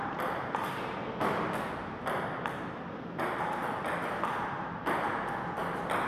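Table tennis rally: the ball clicking off the paddles and bouncing on the table in a quick, even rhythm, about three hits a second.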